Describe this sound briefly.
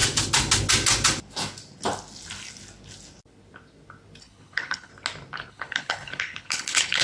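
Kitchen tap running hard onto cooked naengmyeon noodles in a stainless steel mesh strainer in a steel sink, the noodles being rinsed by hand in cold water.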